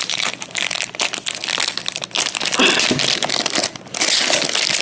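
Foil hockey card pack wrapper crinkling in repeated bursts as it is worked open by hand.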